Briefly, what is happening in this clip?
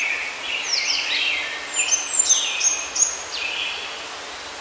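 Birds calling and chirping outdoors.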